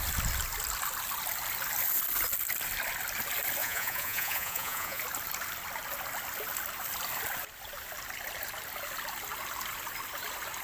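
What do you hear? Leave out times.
Shallow stream water trickling over stones.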